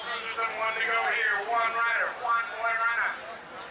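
A man's voice talking throughout, the race announcer calling the moto, with the words not made out.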